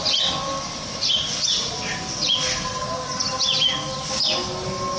Soundscapes > Urban
A street in Fes - Morocco
I recorded this sound in Fes (Morocco) looking down on a narrow street from my window, using my mobile phone.
field-recording, Morocco